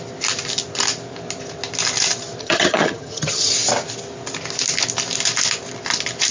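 Foil hockey card pack crinkling as it is handled, in a run of sharp crackles, and tearing open with a longer rip about three seconds in.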